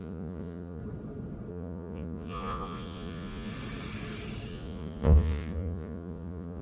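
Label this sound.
water pouring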